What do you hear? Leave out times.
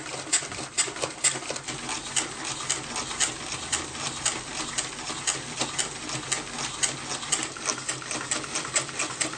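Hand-cranked automaton's newspaper-covered crankshaft and cams turning, giving a rapid, even mechanical clatter of clicks.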